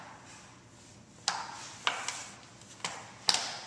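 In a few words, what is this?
plastic bottle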